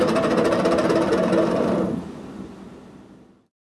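Metal-spinning lathe running, with a tool pressed against the spinning copper: a fast, even rattling chatter over several steady ringing tones. It fades out from about two seconds in and is gone just before the end.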